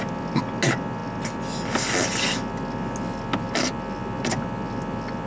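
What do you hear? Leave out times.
A man drinking from a large bottle, with a few scattered quiet gulps and swallows over a steady hum inside a car cabin.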